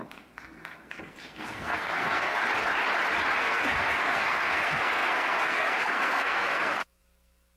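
Large audience applauding: scattered claps swell into full, steady applause about two seconds in, then cut off suddenly about seven seconds in, leaving only a faint hum.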